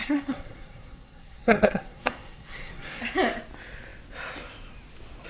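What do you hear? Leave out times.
A man and a woman laughing together in several short bursts, with breathy pauses between them.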